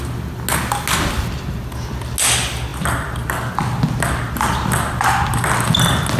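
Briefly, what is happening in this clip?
Table tennis ball clicking off paddles and the table: a string of sharp, separate clicks.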